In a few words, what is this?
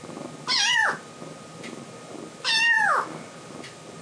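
kitten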